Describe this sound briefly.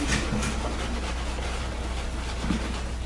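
Super badger shaving brush working soft shaving-soap lather over a stubbled face: a steady soft brushing and rubbing.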